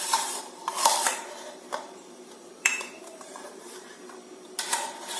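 A spoon knocking and scraping against a bowl and glass as whipped dalgona coffee is scooped out and spooned onto milk. There are about six short, irregular clinks and scrapes.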